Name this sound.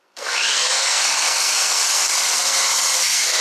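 power tool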